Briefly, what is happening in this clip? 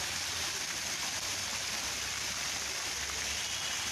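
Several small fountain jets spraying up and splashing back down onto a pond, a steady hiss of falling water.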